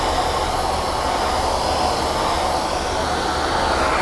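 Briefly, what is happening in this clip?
Miele Complete C3 Brilliant canister vacuum running steadily, its hard floor tool being pushed back and forth over a hard floor to pick up fine sand and breakfast cereal.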